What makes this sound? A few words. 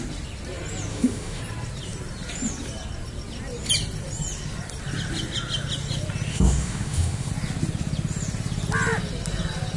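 bird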